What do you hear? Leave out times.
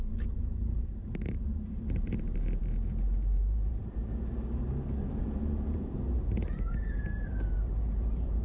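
Car interior driving noise: a steady low rumble of engine and tyres on a paved road.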